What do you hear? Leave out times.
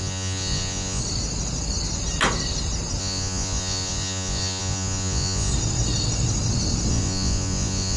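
Insects chirping steadily in the woodland.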